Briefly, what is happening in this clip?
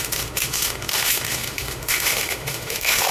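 The metallic plastic wrapper of a 2018 Topps Series 1 baseball card pack being torn open and crinkled by hand.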